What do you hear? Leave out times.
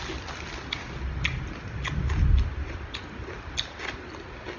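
A person biting into and chewing raw cucumber close to the microphone: many crisp, irregular crunches.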